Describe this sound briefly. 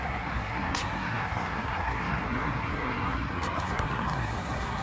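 Steady outdoor city traffic noise, a low rumbling hum, with a few faint clicks.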